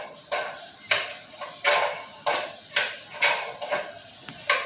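Metal spoon stirring and scraping frying onions in a rice cooker's inner pot, with about eight quick scraping strokes in a loose rhythm, each with a short hiss.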